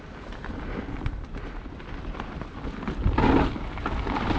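Mountain bike riding down a wet, muddy, rocky trail: tyre noise on mud and rock with scattered clicks and rattles from the bike, growing louder, with a loud burst of clatter about three and a half seconds in.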